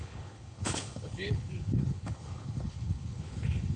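A football kicked once, a sharp thump about a second in, with a brief vocal sound just after and a low rumble underneath.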